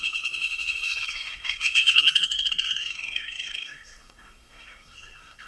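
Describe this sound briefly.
Black-rumped flameback (lesser golden-backed woodpecker) calls, each a fast run of loud repeated notes rising and falling in pitch.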